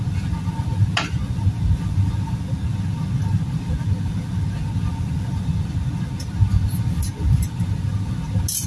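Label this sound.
peeling papaya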